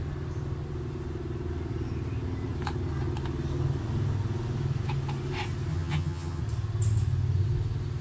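A low, steady rumble with faint steady tones, a little louder near the end, and a few light clicks.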